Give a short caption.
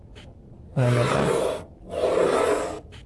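Graphite pencil drawing a line across drawing paper along a ruler.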